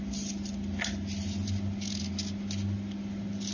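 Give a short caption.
A kitchen knife peeling and cutting apples into chunks over a bowl: irregular clicks, scrapes and taps of the blade through the fruit and against the bowl.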